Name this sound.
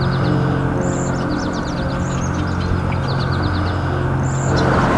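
songbird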